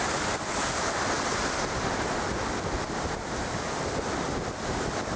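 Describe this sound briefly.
Storm surf breaking and surging against a sea wall, a loud, continuous rush of water with wind buffeting the microphone.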